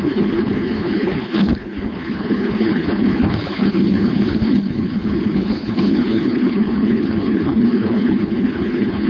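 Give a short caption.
Steady wind rush and tyre-on-pavement rumble picked up by a bicycle-mounted action camera as the bike rolls along.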